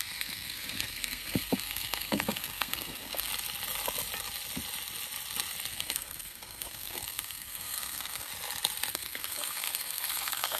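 Food sizzling in hot oil in a camp oven, a steady hiss, with a couple of brief knocks about one and a half seconds in.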